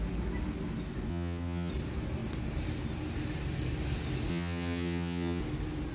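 Steady low rumble with a faint steady hum, vehicle-type background noise, with a brief click just after the start and another near the end.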